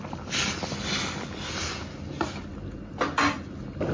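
A plastic spoon stirring pepper powder and water in a steel ladle with a soft scraping, then two sharp clinks of the ladle and utensils against the wok, over soup bubbling in the wok.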